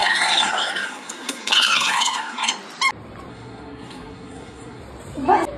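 A small child squealing and shrieking in high pitch during play, loudest for the first three seconds, with one more short rising squeal near the end.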